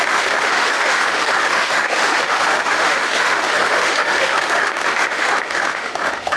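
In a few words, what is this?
applause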